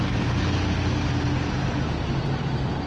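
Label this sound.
truck engine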